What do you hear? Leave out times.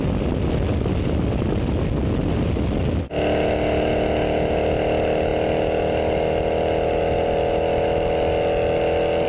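Rushing wind and tyre roar from a car at high highway speed, buffeting the microphone.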